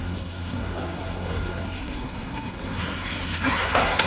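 A low steady hum, with water trickling and splashing starting about three seconds in.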